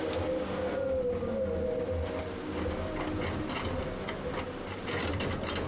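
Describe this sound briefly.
Tigercat 234B knuckleboom log loader working: its diesel engine and hydraulics run with a steady whine over a low rumble.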